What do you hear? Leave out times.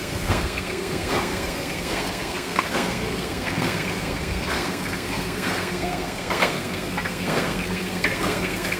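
Hot oil sizzling steadily in a large wok as shrimp cakes deep-fry, with scattered clicks of the metal wire skimmer and ladle against the wok.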